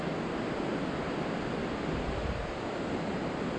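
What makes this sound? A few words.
ocean waves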